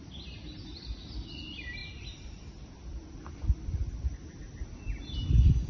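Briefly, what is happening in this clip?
Birds chirping and calling in short, scattered notes over a steady outdoor background.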